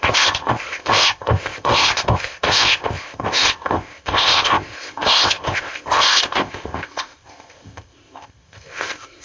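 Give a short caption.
Replacement spare tire carrier hoist on a Land Rover LR4/LR3 being cranked to wind its cable and raise the spare wheel, making fast repeated ratcheting clicks. The clicking comes in two spells.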